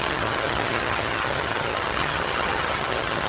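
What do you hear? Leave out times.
Fast, rough river current rushing past a steep bank: a steady, unbroken wash of moving water.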